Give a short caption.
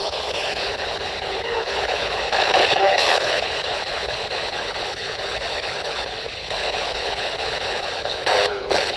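P-SB11 spirit box, a frequency-sweeping radio, hissing with static as it scans, with short louder snatches of broadcast sound breaking through several times.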